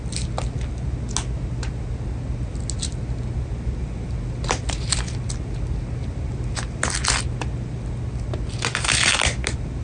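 Thin clear plastic zip bags of diamond-painting drills crinkling as they are handled: scattered faint rustles, then louder bursts of crinkling about six and a half seconds in and again near the end.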